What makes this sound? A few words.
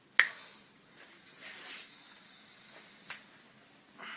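finger snap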